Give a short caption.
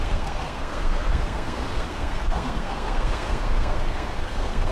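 Strong, gusty wind buffeting the microphone in a low rumble, over the wash of choppy water.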